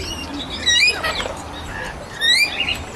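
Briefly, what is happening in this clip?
Red-rumped parrots calling.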